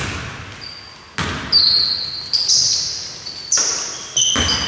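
A basketball bouncing on a hardwood court, knocking about once a second. Each bounce rings out in a large, empty arena. Short high sneaker squeaks on the floor come in between.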